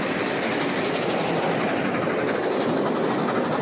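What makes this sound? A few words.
steam locomotive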